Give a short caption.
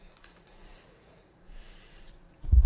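Trading card box wrapping and card pack wrappers being torn open and crinkled by hand, in several short, faint bursts of tearing and rustling.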